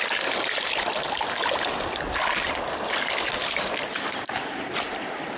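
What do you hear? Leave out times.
Shallow stream water sloshing and splashing as a hand landing net is scooped through it and lifted out dripping, with trickling and scattered small splashes between.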